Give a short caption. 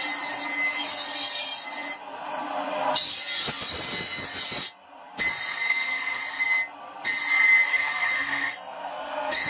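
Bench grinder's abrasive stone wheel grinding a spring-steel knife blade.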